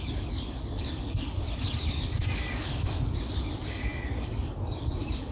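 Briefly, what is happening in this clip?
Morning birdsong: many small bird calls throughout.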